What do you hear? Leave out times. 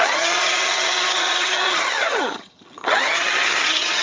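Stihl MSA 200 C battery chainsaw cutting through a log: a steady electric whine with the chain rattling through the wood, in five runs with short pauses between them, the pitch sagging and recovering as the saw starts and stops.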